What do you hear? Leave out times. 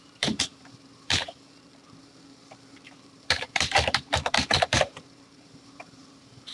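Typing on a computer keyboard.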